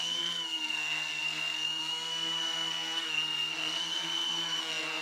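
Quadcopter's electric motors and propellers whining steadily in flight, heard close up from the onboard camera. The high whine wavers slightly up and down as the throttle shifts.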